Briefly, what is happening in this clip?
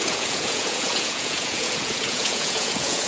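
Thunderstorm rain falling steadily, an even hiss of water with no break.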